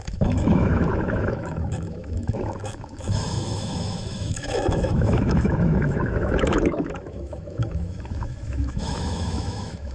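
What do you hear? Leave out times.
Scuba diver breathing through a regulator underwater.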